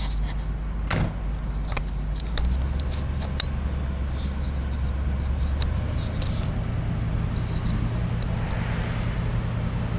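1959 Cadillac convertible's power top being raised: a steady low hum from the top's pump that shifts pitch a couple of times as the frame lifts, with a sharp clunk about a second in and a few lighter clicks.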